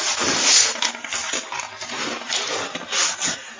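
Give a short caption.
Rottweiler mouthing and chewing a spiky rubber ball: irregular soft clicks and scrapes, a few of them louder.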